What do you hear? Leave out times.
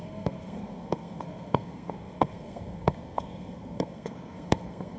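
A soccer ball being kicked up again and again in keepy-uppy juggling, each touch a sharp thud.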